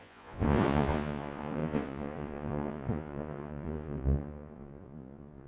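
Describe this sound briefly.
Thunderstorm.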